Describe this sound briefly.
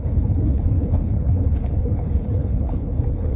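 Steady low rumble of a car driving on the road, tyre and road noise with a faint steady hum.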